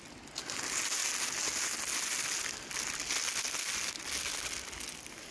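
Plastic trash bag rustling and crinkling as it is handled, in two louder bursts: about half a second in and again around three seconds in.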